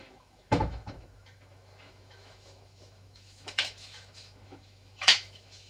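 Plastic router and cable connector being handled: a knock about a second in, then small clicks, the sharpest near the end as the dish cable's plug is worked.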